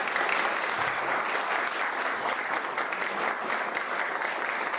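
An audience applauding, many hands clapping steadily, starting suddenly and holding at one level.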